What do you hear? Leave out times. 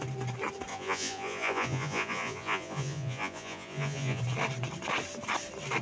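Pen writing on paper: faint, irregular scratches and light taps as letters and symbols are written out, with a few sharper ticks now and then.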